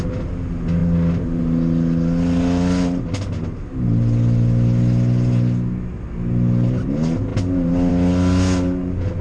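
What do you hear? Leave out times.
Volkswagen Up!'s three-cylinder engine, loud through a cat-back straight-through exhaust and heard from inside the cabin, revving up through the gears and dropping back again and again. Sharp pops crackle from the exhaust as the revs fall off.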